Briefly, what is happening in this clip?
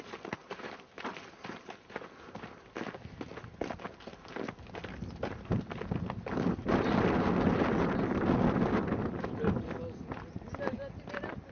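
Footsteps of people walking down a rough mountain path, an uneven run of short crunching steps and knocks.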